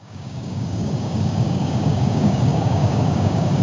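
Steady rushing noise of sea surf and wind outdoors, fading in over the first half-second.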